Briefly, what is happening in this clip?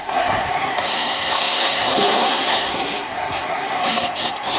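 Wood lathe motor coming up to speed with a steady hum, while a hand-held turning chisel cuts the spinning mahogany blank with a rough hissing scrape. The scrape comes in long stretches broken by short gaps.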